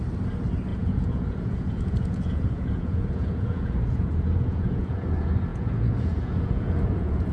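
Steady low outdoor rumble, with a few faint ticks above it.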